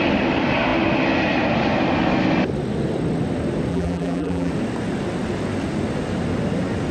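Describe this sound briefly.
A McDonnell Douglas MD-11 trijet's engines at takeoff thrust as it lifts off and climbs out, the jet noise and high turbine whine growing louder as it comes close.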